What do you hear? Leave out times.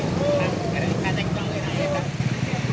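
Coach bus diesel engine running steadily at low revs as the bus manoeuvres slowly in reverse. Crowd voices chatter over it.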